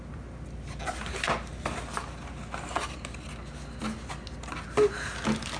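Cardboard box and plastic wrapping being handled and pulled apart: scattered scrapes, taps and rustles, with a sharp knock about one and a half seconds in and another about five seconds in.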